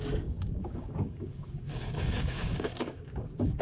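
Brown paper and crushed ice rustling and crunching as fish are shifted in a cooler, with a heavier knock near the end, over a steady low rumble.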